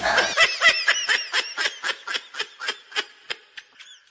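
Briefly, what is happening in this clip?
Laughter: a fast run of high-pitched ha-ha-ha pulses that slows and fades.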